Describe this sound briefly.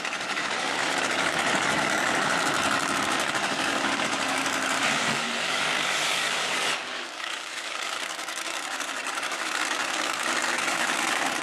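Supercharged nitromethane V8 engines of NHRA Funny Cars running loud through a burnout and on the track.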